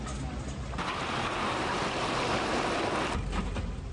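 Battered vegetable fritters deep-frying in a large pan of hot oil, a dense, even sizzle that swells about half a second in and drops back near the end.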